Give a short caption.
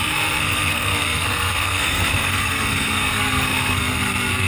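Steady wind and road rush at highway speed on a 2011 Suzuki GSX-R, with the bike's inline-four engine running underneath.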